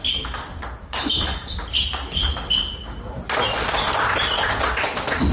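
Table tennis ball being struck by paddles and bouncing on the table, a sharp ringing click roughly every half second to second. Then comes a longer stretch of rustling noise, and a loud low thud close by about five seconds in.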